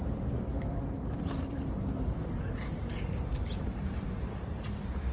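Steel deshedding brush raking through a cat's fur in short scratchy strokes, with a cluster of sharp clicks near the end as the cat bites at the brush.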